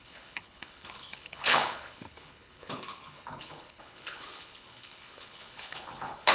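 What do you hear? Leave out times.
Wooden bed slats being unbundled and handled: scattered light taps and clicks, with a few louder wooden knocks.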